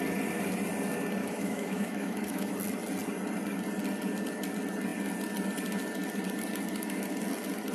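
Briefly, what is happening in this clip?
Model railroad freight cars, black Burlington Northern hoppers, rolling past on the layout track: a steady, rapid rattle of small wheels on the rails that fades slightly as the last cars go by.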